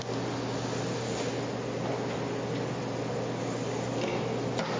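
A steady machine hum with an even hiss over it, unchanging in level.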